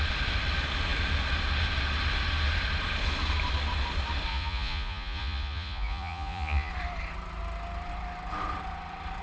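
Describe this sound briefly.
Go-kart engine running hard, heard from on board the kart.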